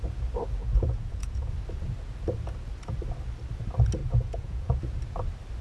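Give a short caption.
Scattered knocks and taps on the hull of a sit-on-top fishing kayak as fishing line and gear are handled, over a steady low rumble.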